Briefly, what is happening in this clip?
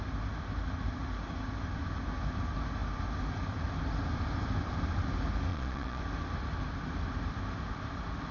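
Motorcycle under way on a road.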